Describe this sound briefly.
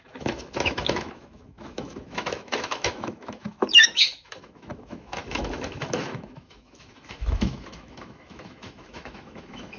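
Lovebird chewing and shredding cardboard, scratchy rustling and nibbling in spells with quiet gaps between. A few short high chirps come through now and then.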